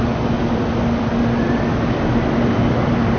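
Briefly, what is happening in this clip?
Steady rush of airliner jet engines, even in level, with a constant low hum that drops out briefly a few times.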